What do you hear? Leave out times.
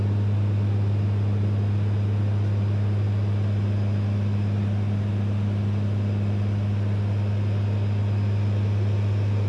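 Fokker 50 turboprop engines and propellers in flight heard from inside the cabin: a steady loud drone with a deep, even hum.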